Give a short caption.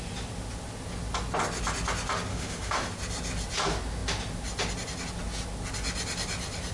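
Paper Mate EverStrong #2/HB wood-cased pencil writing cursive on grid paper: irregular, short scratching strokes of the graphite core on the paper, over a steady low hum.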